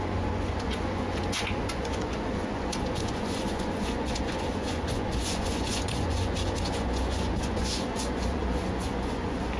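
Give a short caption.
Paintbrush bristles swishing and dabbing against a panelled door as wet paint is brushed out, in irregular runs of short strokes, over a steady low background hum.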